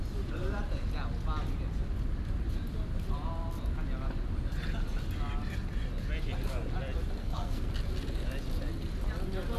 舟山路, National Taiwan University - in the university
in the university, Bicycle sound, Footsteps